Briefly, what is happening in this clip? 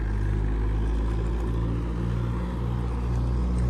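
Engine-driven wheat thresher running steadily: a loud, low engine drone with a regular throb.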